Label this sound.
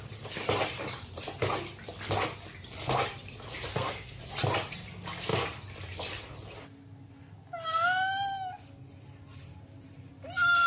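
water splashing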